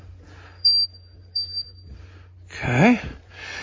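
Two short, high, steady whistles, the second about two-thirds of a second after the first, as a valve is opened to let water back into the line. Near the end comes a man's brief voiced 'hmm', over a steady low hum.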